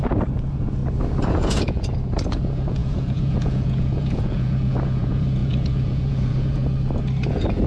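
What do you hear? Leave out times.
An engine idling steadily, a constant low hum, with occasional sharp knocks and clanks from PVC drop pipe and fittings being handled.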